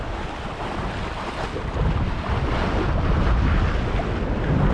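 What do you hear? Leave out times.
Water rushing and splashing along the hull of a sailboat under sail, with wind buffeting the microphone.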